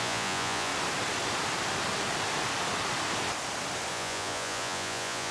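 Steady rush of water spilling over rock ledges in a small waterfall and river, a little quieter from about three and a half seconds in.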